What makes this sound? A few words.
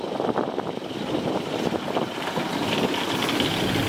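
bus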